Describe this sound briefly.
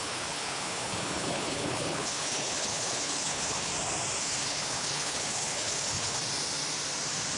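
Pressure washer jet spraying water into a Ford Mustang's engine bay, rinsing off snow foam.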